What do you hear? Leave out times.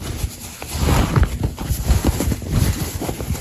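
Cotton fabric rustling and brushing as hands bunch and turn it, with a few short knocks against the table.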